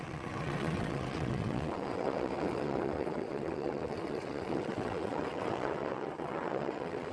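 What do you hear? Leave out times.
John Deere 120C excavator's four-cylinder turbo diesel engine running steadily at idle.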